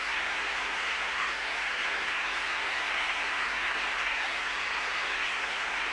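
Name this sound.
applause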